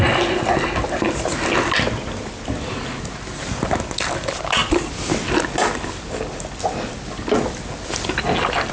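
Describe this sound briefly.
Close-up eating sounds of fufu and slimy okra stew eaten by hand: wet chewing, with frequent short mouth clicks and squelches of the sticky food.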